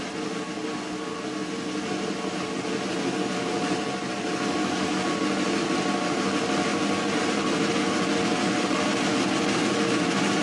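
A rock band holds a sustained, droning chord of steady notes under a hiss-like wash that swells steadily louder, building toward a snare drum roll.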